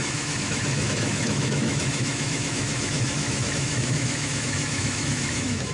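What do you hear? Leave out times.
Cordless drill's motor and gearbox, powered straight from a battery, running steadily as it turns a threaded rod that tilts the incubator's egg trays, its leads swapped so it runs in reverse.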